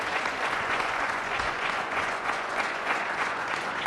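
Audience applauding steadily, welcoming a speaker to the podium.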